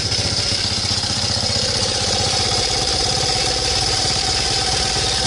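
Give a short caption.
1928 Chater-Lea 350cc single-cylinder face-cam engine running at a steady idle, its exhaust beating in an even, fast rhythm.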